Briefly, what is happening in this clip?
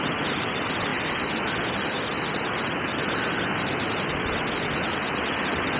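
Steady, even rush of strong wind and the river's flowing water around an angler standing in the current.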